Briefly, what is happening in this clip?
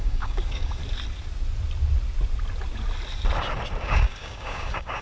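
Kayak paddling: paddle blades dipping and splashing in calm water over a low rumble of wind on the microphone.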